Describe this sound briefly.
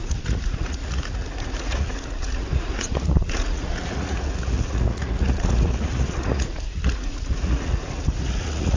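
Wind buffeting an action camera's microphone during a mountain-bike descent, a loud, steady low rumble of air and tyres on the trail, with scattered knocks and rattles from the bike over rough ground.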